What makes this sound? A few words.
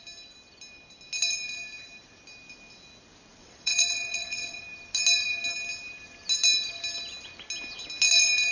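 bell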